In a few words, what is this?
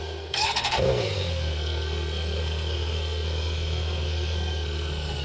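motorcycle engine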